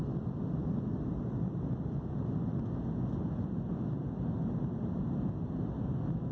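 Jet airliner cabin noise in flight: a steady, low, even rush of engines and airflow heard from inside the cabin.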